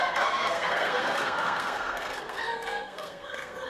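Theatre audience laughing, loudest just after the start and dying away toward the end.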